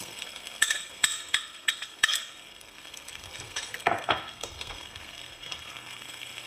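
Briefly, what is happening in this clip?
Sausage gravy mixture sizzling in a hot nonstick skillet of browned sausage and drippings, the sizzle slowly dying down as the cold liquid takes the heat.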